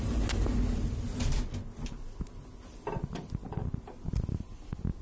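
Wooden louvred cupboard door being moved and shut: a scraping slide with a sharp knock less than half a second in, then scattered light knocks and clicks, one sharper about four seconds in.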